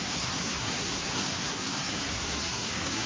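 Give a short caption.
Steady rushing roar of water falling from a high waterfall, an even noise heaviest in the low end.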